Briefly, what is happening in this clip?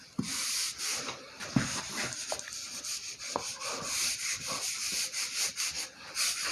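Handheld whiteboard eraser scrubbed back and forth across a whiteboard, wiping off marker writing in a rapid run of short rubbing strokes.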